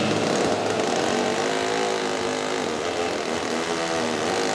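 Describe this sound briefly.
Electric-driven sawmill machinery in a pallet mill running loudly as wood is fed through.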